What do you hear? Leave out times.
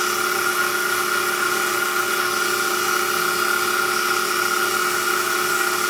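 Small electric motor of a homemade lathe running at a steady, high-pitched whine while the spinning wooden chess rook is sanded by hand with sandpaper.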